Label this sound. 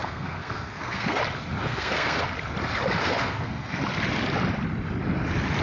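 waves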